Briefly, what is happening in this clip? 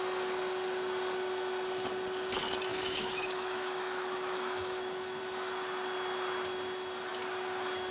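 Hoover Celebrity vacuum cleaner running steadily, a constant motor whine over the rush of air as its floor tool is pushed over carpet.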